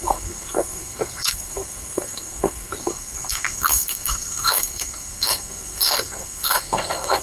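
Close-up mouth sounds of a person biting and chewing a crisp raw green vegetable: a few faint clicks and one sharp snap in the first half, then a steady run of crunchy chews about every two-thirds of a second from a little past halfway.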